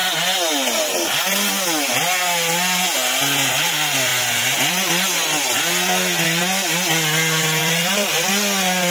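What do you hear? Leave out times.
Chainsaw running at high revs while cutting through a large log, its engine pitch dipping and recovering as the chain takes the load of the wood.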